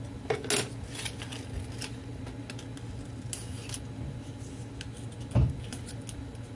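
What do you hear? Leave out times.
Scissors and paper being handled on a craft table.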